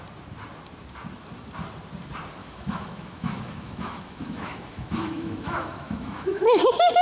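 A pony cantering on arena sand through a run of one-tempo flying changes: soft, muffled hoofbeats in a steady rhythm, about two a second. About six seconds in, a person breaks into loud laughter.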